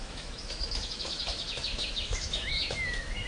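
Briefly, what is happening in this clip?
Songbirds singing in short repeated phrases over a steady low rumble.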